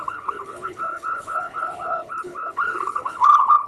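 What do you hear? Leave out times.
Caged zebra dove (perkutut) singing: phrases of rapid, trilling coo notes broken by louder, fuller notes, repeated over and over with short pauses between phrases.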